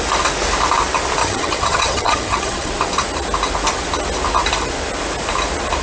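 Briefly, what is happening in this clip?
Sparse, quiet improvised clicks and taps from a free-improvisation ensemble, scattered irregularly and mostly at one mid pitch, over a steady faint hiss.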